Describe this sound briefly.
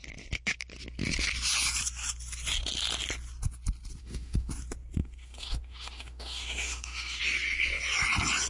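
Small objects handled close to a binaural microphone: scattered clicks and taps.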